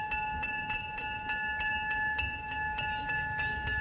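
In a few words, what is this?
locomotive sculpture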